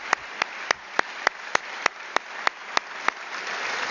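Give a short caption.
Audience applauding.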